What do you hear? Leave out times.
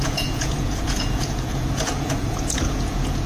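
A spoon pressing and spreading minced pork filling over a cabbage leaf: a few faint, sharp ticks against a low steady hum.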